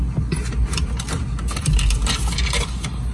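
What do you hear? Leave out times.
Small plastic clicks and rattles, irregular and scattered, as a BMW F30 dashboard trim panel and its wiring connectors are handled and worked loose, over a steady low rumble.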